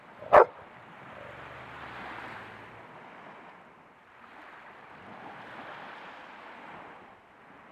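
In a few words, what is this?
waves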